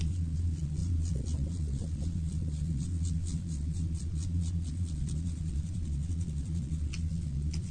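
Comb teeth scraping through short, wavy hair over a dry, flaky scalp in quick repeated strokes, loosening dandruff flakes, over a steady low rumble.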